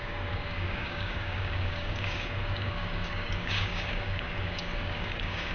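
Metal fork stirring saucy penne pasta in a paper cup: soft squishing with a few light clicks and one brief scrape nearly four seconds in, over a steady low hum.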